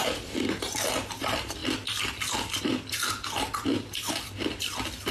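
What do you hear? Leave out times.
Close-miked crunching and cracking of hard ice being bitten off a molded slab of ice cubes and chewed, with clinks of ice cubes knocking together in a plastic bowl.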